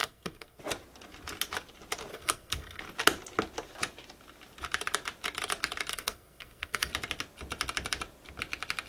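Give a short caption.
Typing on a mechanical keyboard with DSA-profile keycaps, some of them 3D-printed: quick runs of clacking keystrokes.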